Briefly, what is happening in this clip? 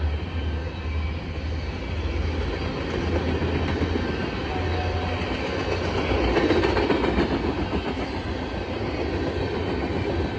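Union Pacific diesel locomotive sounding its K3L five-chime air horn in three blasts.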